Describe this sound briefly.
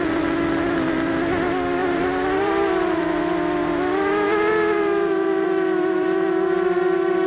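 Diatone 250-size quadcopter's brushless motors and propellers buzzing in flight, heard from the onboard camera.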